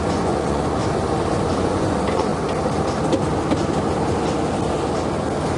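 Sportfishing boat's engines running, a steady, dense drone.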